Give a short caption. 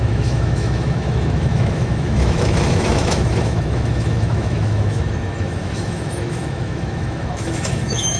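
Steady low rumble of a running vehicle.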